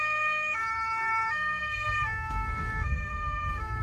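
Police motorcycle siren sounding a two-tone hi-lo pattern, switching between two pitches about every three-quarters of a second. A low engine rumble grows under it in the second half.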